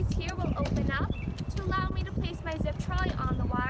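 Metal safety-lanyard clips and a zip-line trolley clicking and clinking in the hands as they are handled, with a woman's voice over them.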